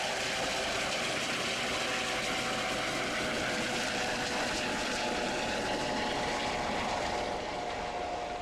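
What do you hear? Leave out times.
Air ambulance helicopter with a fenestron tail rotor lifting off and climbing away.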